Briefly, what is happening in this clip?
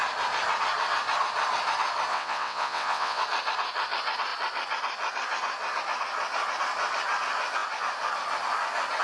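Model trains running on the layout track.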